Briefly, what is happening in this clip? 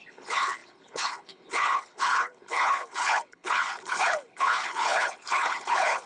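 Hand-milking a water buffalo: jets of milk squirt rhythmically into a steel pail.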